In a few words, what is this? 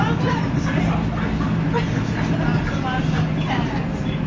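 bus engine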